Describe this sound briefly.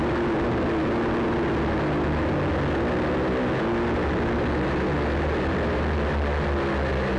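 Quadcopter's electric motors and propellers buzzing loudly, the pitch wavering up and down as the throttle changes.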